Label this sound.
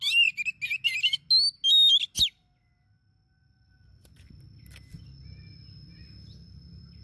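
songbird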